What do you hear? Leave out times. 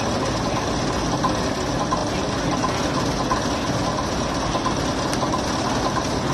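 Leyland OPD2/1 double-decker bus's six-cylinder Leyland O.600 diesel engine idling steadily.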